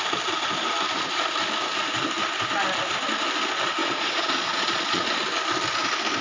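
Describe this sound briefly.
Steady rush of a stream of water pouring into the water of a well, even and unbroken, with a thin steady high tone running through it.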